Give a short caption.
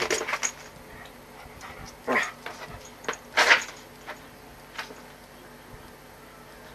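A puppy barking in short, sharp bursts.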